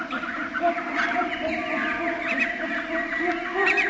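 A dense chorus of many short bird calls overlapping one another, over a steady low tone.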